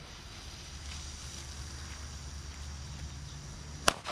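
A single banger firecracker exploding on the ground with one sharp bang about four seconds in, after a steady hiss.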